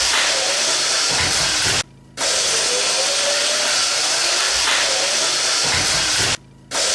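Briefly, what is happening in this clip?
The giant walking robot's electric drive motor running under load with its leg mechanism working: a loud, steady, hissing whir with a faint recurring squeal.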